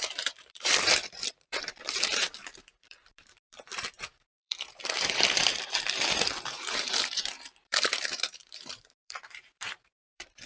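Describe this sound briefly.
Clear plastic sleeve and the small plastic bags of diamond painting drills inside it crinkling and rustling as they are handled and unrolled, in uneven bursts with short pauses.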